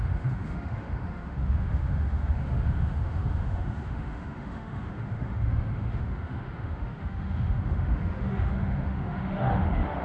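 Single-engine propeller airplane climbing out after takeoff, its engine drone mixed with a low, uneven rumble. A steady engine hum becomes clearer over the last few seconds.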